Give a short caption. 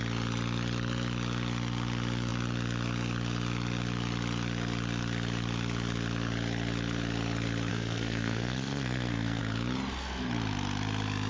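Massey Ferguson 9500 tractor's diesel engine running steadily under heavy load while dragging two disc harrows through soil.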